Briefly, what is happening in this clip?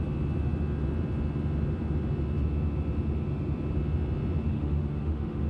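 Cabin noise of an Airbus A319 in flight, heard from a window seat beside the engine: a steady jet-engine drone with a low rumble and a whine of fixed tones.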